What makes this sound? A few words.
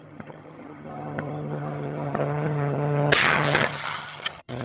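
rifle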